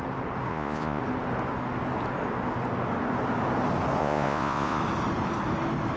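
Steady motor-vehicle noise: a low engine hum under a broad rush that swells a little near the middle.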